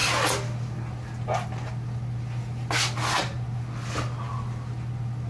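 Drywall knife scraping joint compound in several short strokes, the loudest a little before three and a half seconds in, over a steady low hum.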